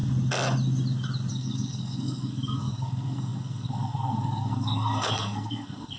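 A steady low hum that stops about six seconds in, with faint bird chirps and two short rushing noises, one near the start and one near the end.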